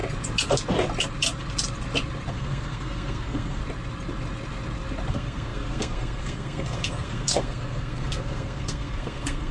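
Short school bus driving on a dirt road, heard from inside the cab: a steady engine and road rumble with frequent sharp rattles and clicks throughout.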